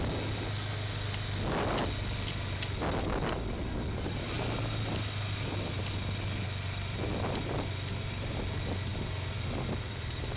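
Kawasaki KZ550 Spectre motorcycle's air-cooled inline-four engine running steadily at low speed while riding, with wind gusting on the microphone a few times.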